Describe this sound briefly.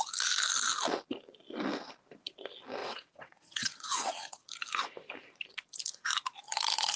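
Close-up crunching and chewing of crispy yam chips.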